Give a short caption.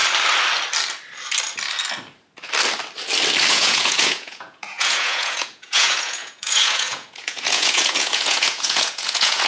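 Clear plastic bag of small plastic building-block pieces crinkling while it is handled and cut open, with the pieces inside rattling and clinking against each other in irregular spurts.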